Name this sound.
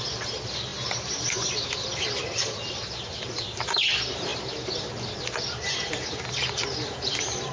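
outdoor ambience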